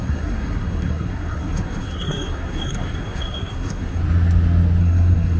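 Street ambience dominated by a low, steady vehicle-engine hum that grows louder about four seconds in, with a few light clicks of metal tongs on the wire grill.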